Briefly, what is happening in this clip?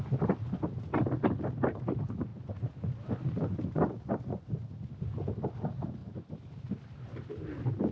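Wind buffeting the microphone, a continuous low rumble broken by irregular gusty thumps.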